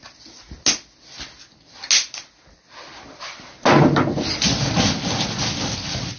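A couple of sharp clicks, then, a bit past halfway, a sudden loud start of rustling and crinkling for about three seconds as a hand rummages in a woven plastic sack of walnut shells.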